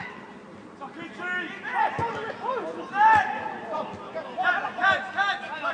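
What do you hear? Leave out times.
Players' and onlookers' voices shouting and calling across an outdoor football pitch, with occasional sharp thuds of the ball being kicked.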